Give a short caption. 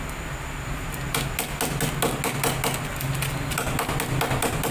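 A kitchen knife striking packets of roasted peanuts on a plastic cutting board to crush the nuts inside, in quick runs of sharp taps with short pauses between.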